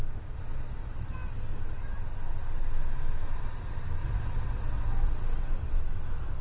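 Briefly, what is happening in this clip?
Low rumble of a car driving along a paved road, mostly road and wind noise, swelling and easing in loudness.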